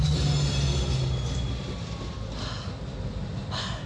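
GP38 diesel locomotive moving along the track: a low rumble that fades steadily, with a faint high wheel squeal over the first second or so.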